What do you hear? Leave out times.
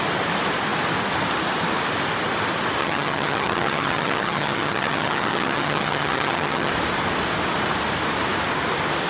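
Shallow mountain stream rushing over smooth bedrock slabs and small cascades: a steady, even rush of water.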